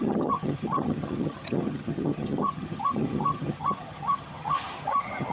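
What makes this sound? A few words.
animal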